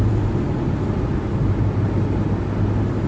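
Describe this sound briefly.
Car driving at freeway speed: steady tyre and road noise.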